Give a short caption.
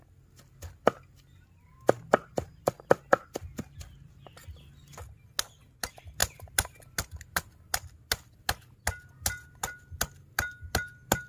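Meat cleaver chopping cooked pork on a round wooden chopping board.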